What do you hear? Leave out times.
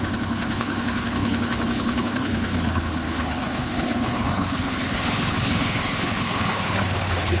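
2000 Ford SVT Contour's 3-litre V6 (Escape block, Cougar 2.5 heads, SVT cams) running, its speed stepping up and down several times, with the engine knock the owner is demonstrating.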